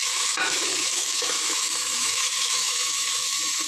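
Chopped onions, ginger and whole spices sizzling steadily in hot oil in a pot as they are stirred with a metal spoon. There is a sharp clink of the spoon against the pot about half a second in.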